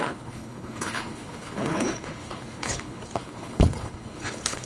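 Socks being pulled on over bare feet: a swish of fabric, loudest right at the start, then small rustles and a short thump about three and a half seconds in.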